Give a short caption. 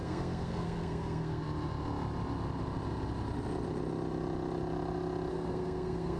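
Ducati Streetfighter 1098S's 1099 cc L-twin engine heard from on board. It revs up and down repeatedly through a series of bends, over steady wind noise on the microphone.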